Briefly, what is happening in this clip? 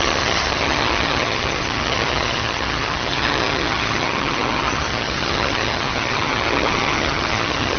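Steady outdoor ambient noise over open sea, an even hiss with no distinct bird calls or other events standing out.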